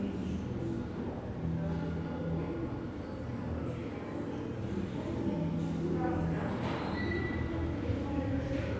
Vorkouta, République des Komis, Russie - Hotel Megapolis